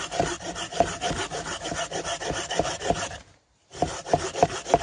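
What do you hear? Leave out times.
Small Bahco handsaw cutting through a branch resting on a log, in fast, steady back-and-forth strokes.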